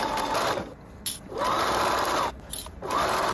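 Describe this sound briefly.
Electric sewing machine stitching through quilted fabric.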